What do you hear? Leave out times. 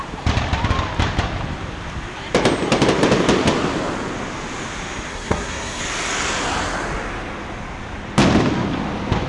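Aerial firework shells bursting overhead.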